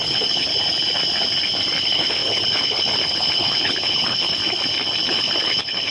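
Chicken pieces sizzling and bubbling in the last of their broth in a black wok on a traditional clay stove, a dense steady crackle as the liquid cooks down. Two steady high-pitched tones run over it.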